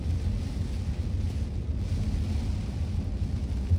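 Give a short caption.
Car cabin noise while driving through a tropical storm: a steady low rumble of wind buffeting and tyres on the wet road, with a hiss of heavy rain on the car.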